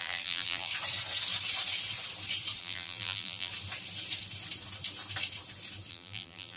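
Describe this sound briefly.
Pork cheek frying in hot oil in a wok.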